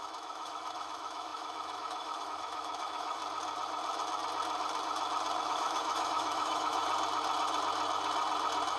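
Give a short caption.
Manson miniature lathe running at its single slow speed of about 550 rpm while the tool takes a light scratch cut on aluminium bar: a steady mechanical whir with several held tones, growing gradually louder.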